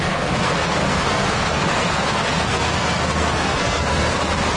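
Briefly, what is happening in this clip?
Mountain stream cascading over rocks.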